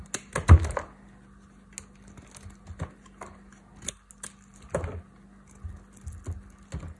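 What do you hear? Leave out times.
A flat blade shaving curls and chips off a hard, dry bar of soap: irregular crisp crunches and cracks.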